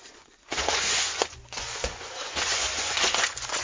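Brown paper packing being unwrapped by hand, rustling and crinkling, starting about half a second in after a quiet moment.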